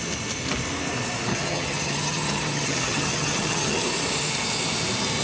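Model electric locomotive and a long train of hopper wagons rolling past on model railway track, a steady hissing, whirring running noise.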